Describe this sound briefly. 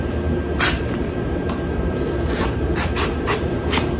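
Knife cutting through eggplant held in the hand over a bowl of salted water.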